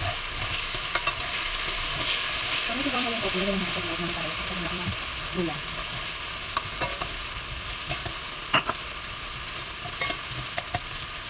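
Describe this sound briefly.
Tofu cubes frying in oil in a stainless steel wok, sizzling steadily, with repeated clicks and scrapes of a metal spatula stirring against the pan.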